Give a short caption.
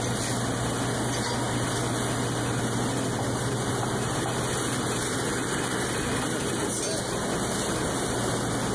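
Steady machine noise: a motor hums at a constant pitch under a rushing sound.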